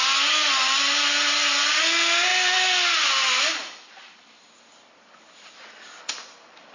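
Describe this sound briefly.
8-inch dual-action sander with 36-grit paper cutting down a thick coat of Bondo body filler, its whine sagging and recovering in pitch as it is pressed into the filler.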